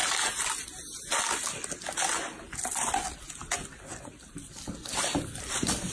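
Golden retriever puppies biting and chewing crisp leafy green vegetable stalks: irregular crunching and tearing, with a sharper crunch about three seconds in.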